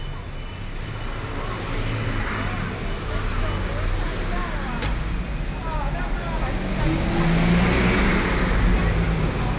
Sec., Minsheng E. Rd., Songshan Dist., Taipei City - Traffic noise
29 October 2012, 15:13